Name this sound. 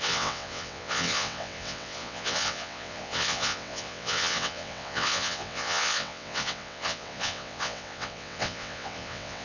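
knocking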